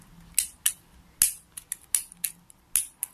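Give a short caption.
Hard plastic clicks from a Beyblade Burst top's parts being turned and snapped by hand.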